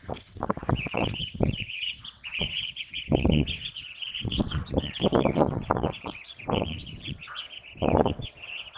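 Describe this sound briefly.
A group of ducklings peeping continuously in rapid, high chirps.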